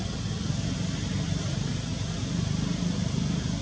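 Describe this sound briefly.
A steady low engine rumble from a motor vehicle running nearby.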